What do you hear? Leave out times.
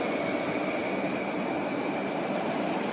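Renfe Cercanías electric commuter train pulling out of an underground station.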